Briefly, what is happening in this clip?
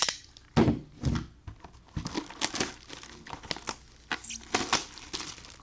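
Plastic shrink-wrap being torn and peeled off a cardboard trading-card box, crackling and crinkling in irregular bursts. Several dull thumps come from the box being handled.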